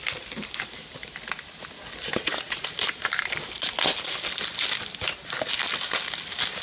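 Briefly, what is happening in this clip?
Plastic shrink-wrap being torn and peeled off a Blu-ray steelbook case: irregular crinkling and crackling.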